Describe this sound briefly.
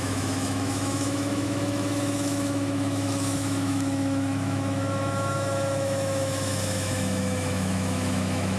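John Deere 8800i self-propelled forage harvester chopping rye, with the tractor pulling the trailer alongside: a loud, steady engine drone whose hum wavers a little in pitch, and a faint high whine over it.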